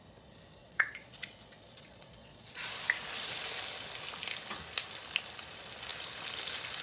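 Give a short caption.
Hot pork lard in a frying pan with a few small pops.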